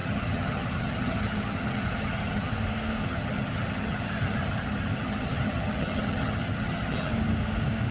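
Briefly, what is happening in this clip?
LiuGong crawler excavator's diesel engine running steadily with a constant hum while the machine digs sand.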